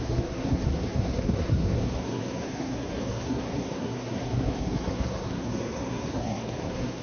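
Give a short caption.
Steady low rumble of circulating water with an electric pump hum from a reef aquarium's running equipment.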